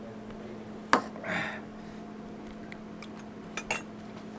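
Sharp knocks and clinks of a metal drink can and utensils handled on a tabletop: one hard knock about a second in followed by a brief hiss, then a few light clicks and a quick double knock near the end, over a steady low hum.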